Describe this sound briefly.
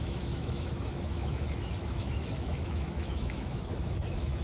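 Steady rain falling: an even, continuous hiss with no pauses.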